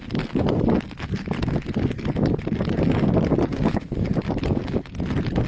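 Strong wind buffeting the microphone in uneven gusts.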